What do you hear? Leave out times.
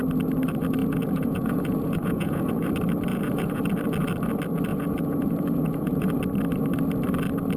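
Steady road noise from a moving mountain bike: knobby tyres humming on asphalt and wind rushing over a handlebar-mounted camera, with a low hum that drifts slightly in pitch as speed changes.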